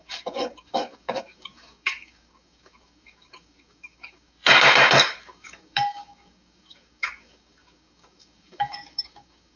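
A wooden spoon clinking and scraping against a plate and a glass bowl of sauce. A string of soft clicks comes first, then a loud burst of rapid clatter about four and a half seconds in, then a few single taps, some with a short glassy ring.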